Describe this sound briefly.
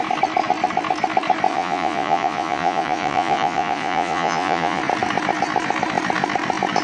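Dongfeng R175A single-cylinder diesel engine running steadily after an overhaul, with a fast, even pulse of firing strokes.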